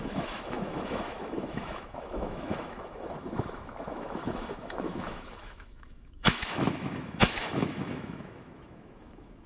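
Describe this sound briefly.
Rhythmic footsteps with wind noise on the microphone.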